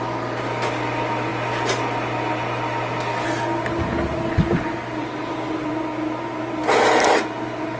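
Pen plotter plotting a spectrum-analyzer trace sent over HP-IB: a steady hum with a few sharp clicks and soft thumps, then a short loud rushing burst about six and a half seconds in.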